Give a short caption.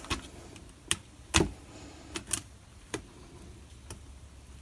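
Irregular small clicks and taps of a screwdriver and steel wire against the plastic cells of a Flow Hive Flow Frame while a wire strand caught on the plastic is worked free.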